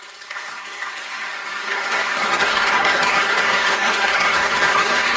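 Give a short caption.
Audience applauding.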